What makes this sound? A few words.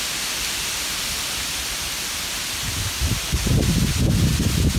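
car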